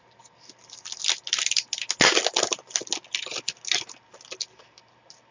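A trading-card pack's foil wrapper being torn open and crinkled in the hands, with one sharp, loud rip a little over one and a half seconds in.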